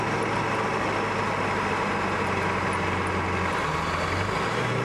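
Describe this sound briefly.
Ford F-250 Power Stroke V8 turbo-diesel driving, heard from beneath the truck by the rear axle. The engine and drivetrain note rises and falls several times as the truck accelerates, shifts and slows, over steady road and tyre noise.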